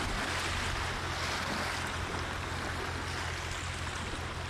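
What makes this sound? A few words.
lake waves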